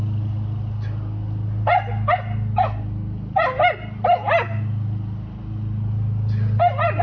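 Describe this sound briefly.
A dog barking in short, sharp barks: a few at a time.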